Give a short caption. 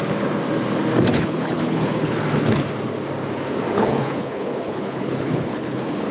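Outboard-powered center-console boat running hard through rough inlet waves: a steady engine drone over the rush of surf and spray.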